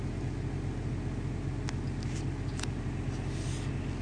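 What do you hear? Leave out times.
Audi Q7's engine idling, heard from inside the cabin: a steady low drone with a fast, even ticking in it. The owner asks whether this ticking from the engine is normal.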